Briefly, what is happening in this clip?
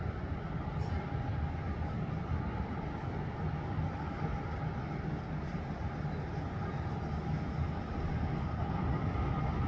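Boeing 737 jetliner's engines at takeoff thrust during its roll down the runway.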